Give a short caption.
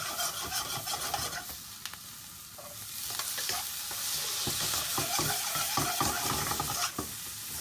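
Vegetables sizzling in a hot wok while a metal spoon stirs and tosses them, scraping and clicking against the wok.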